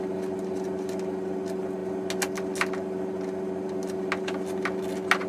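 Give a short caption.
Hand tools clicking on metal bolts and hardware as a rack is bolted down to a snowmobile's tunnel: scattered sharp clicks.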